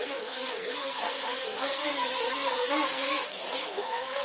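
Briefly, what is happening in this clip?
Small electric angle grinder with a sanding disc sanding a wooden tabletop, its motor whine wavering up and down in pitch as the disc is pressed and moved across the surface.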